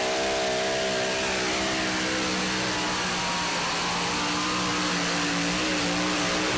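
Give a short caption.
Supercharged engine of a Chevrolet pickup pulling car running at low revs.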